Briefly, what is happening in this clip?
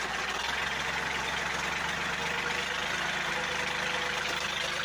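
Yanmar 1145 tractor's diesel engine running steadily while pulling a five-shank subsoiler through the soil, its note stepping up and down with the load. A few short knocks stand out over it.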